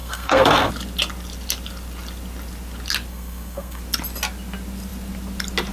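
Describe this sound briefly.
Close-up eating sounds: chewing, with irregular sharp clicks and cracks of crab shell being broken and picked apart.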